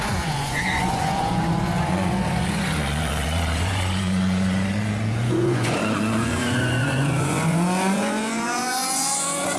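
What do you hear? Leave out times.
Race car engine revving hard and accelerating through the gears, its pitch climbing and falling back at each shift, with tyres skidding and squealing.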